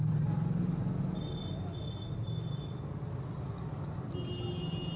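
Road traffic with a steady low engine hum, and a thin high tone sounding twice: about a second in and again near the end.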